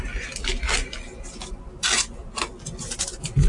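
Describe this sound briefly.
Trading cards being handled on a table: a string of short crisp rustles and clicks as cards are picked up and slid.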